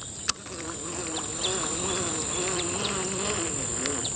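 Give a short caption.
Steady high-pitched insect drone, cut off briefly a few times.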